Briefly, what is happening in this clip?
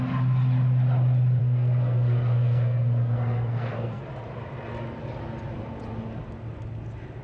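ATR 72-600's twin turboprop engines at take-off power just after liftoff: a loud, steady low propeller drone.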